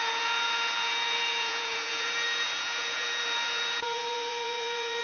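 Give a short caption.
Handheld electric router with a round-over bit spinning up to a steady high whine and cutting along the edge of a wooden board.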